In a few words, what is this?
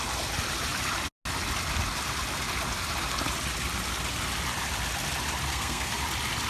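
fountain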